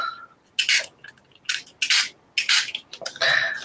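A handful of short, soft rustles and scuffs of a hand handling a sheet of wet mixed-media paper on a cutting mat, with a slightly longer rustle near the end.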